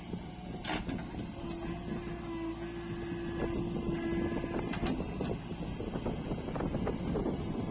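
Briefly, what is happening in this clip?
Heavy diesel engines of a JCB backhoe loader and tractors running hard together, a dense low rumble with scattered metallic knocks and clanks.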